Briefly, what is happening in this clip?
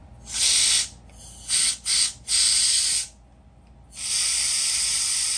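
Compressed air sprayed in five hissing bursts, two of them very brief.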